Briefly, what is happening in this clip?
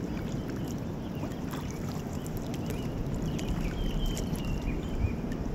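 Kayak paddle strokes in calm river water: light splashes and drips over a low steady rumble, with faint birdsong chirping in two short spells.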